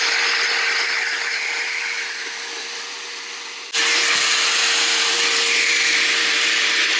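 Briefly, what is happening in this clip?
Bissell SpotClean portable carpet cleaner running, its motor whining steadily under a loud rush of suction as the hand nozzle draws spilled iced coffee out of a rug.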